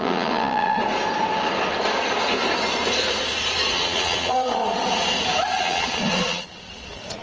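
Opening soundtrack of a drink-driving film: a loud, steady rushing noise, as of a vehicle coming down a road at night, with a voice breaking through about four and a half seconds in. It drops away sharply about six and a half seconds in.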